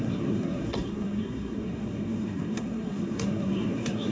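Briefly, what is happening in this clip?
Dough being kneaded and pulled apart by hand on a counter, with a few sharp knocks and clatter, over a steady low hum; birds chirp now and then in the background.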